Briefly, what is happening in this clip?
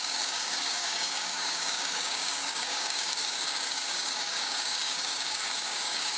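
Electric mixer grinder with a steel jar running at full speed, grinding jaggery together with powdered roasted rice and almonds.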